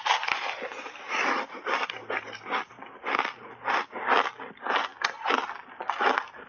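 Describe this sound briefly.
Refrozen shaved ice being bitten and chewed in big mouthfuls close to a clip-on microphone.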